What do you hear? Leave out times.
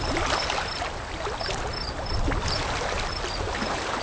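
Water splashing and lapping against the hull of a boat moving along a calm river.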